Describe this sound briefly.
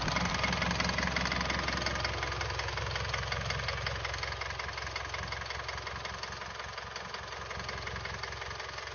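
Isuzu 4JJ1-TC four-cylinder turbo-diesel running with a steady, even diesel clatter.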